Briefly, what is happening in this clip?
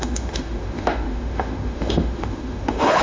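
A trading card box being handled and torn open: light clicks and rustling of cardboard and plastic wrap.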